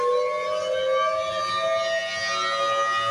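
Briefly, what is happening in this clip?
Federal Signal Thunderbolt 1000T outdoor warning siren.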